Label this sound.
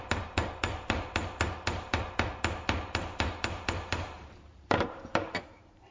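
hammer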